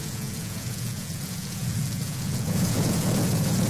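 Heavy rain with a continuous low thunder rumble, swelling louder about three seconds in.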